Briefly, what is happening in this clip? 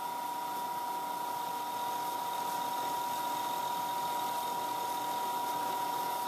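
CNC milling machine running steadily as a small end mill cuts the helical teeth of a four-start worm gear, with a steady spindle whine and a hiss of coolant spray.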